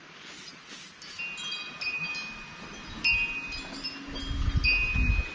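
Wind chimes ringing with several clear high notes that come and go. A low rumble builds up under them in the second half.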